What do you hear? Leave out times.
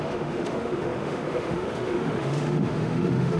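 Steady road and traffic noise heard while cycling.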